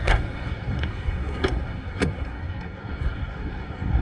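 A 2020 Chevrolet Blazer's doors being handled: one sharp knock just after the start, then lighter latch clicks about a second and a half and two seconds in as the driver's door is opened, over a steady low rumble.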